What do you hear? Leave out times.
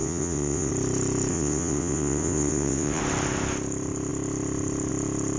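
Honda Monkey's small single-cylinder four-stroke engine running steadily while the bike is ridden, heard from on the bike. The engine note changes pitch a few times.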